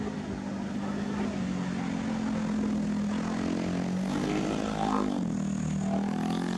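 A motor engine running steadily, its pitch dipping and then rising again about five seconds in; the sound cuts off abruptly near the end.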